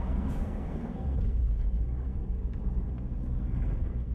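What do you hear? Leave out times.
A motor vehicle running with a heavy low rumble and road noise.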